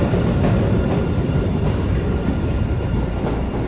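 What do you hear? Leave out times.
MBTA Blue Line subway train pulling into an underground station: a loud rumble of steel wheels on rail with steady high squealing tones. It grows quieter as the train slows to a stop.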